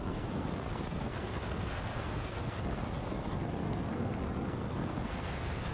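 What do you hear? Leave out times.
Loud, steady wind rushing over the microphone of a wing-mounted camera on a weight-shift microlight trike in cruising flight, with the trike's pusher engine and propeller droning beneath it.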